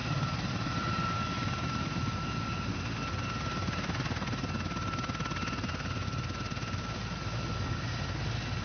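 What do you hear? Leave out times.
Erickson S-64 Air-Crane heavy-lift helicopter running: its twin turbines and rotor make a loud, steady noise.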